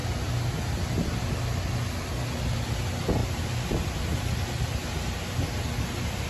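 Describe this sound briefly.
A 1988 Carver Mariner 28 motor yacht's inboard engine drones steadily while the boat is under way, with wind buffeting the microphone.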